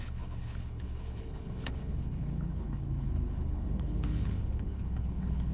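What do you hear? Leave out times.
Sheet of origami paper being folded and creased by hand: crinkles, rubbing and sharp clicks as folds are pressed flat.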